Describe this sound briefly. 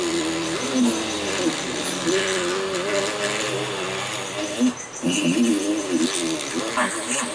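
A small electric drill runs with a fine bit, boring through the crimped metal pin of a two-pin fluorescent lamp's plastic base. It makes a thin buzz that wavers in pitch as the bit loads up.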